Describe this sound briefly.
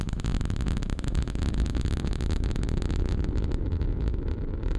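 SpaceX Super Heavy rocket booster's engines firing.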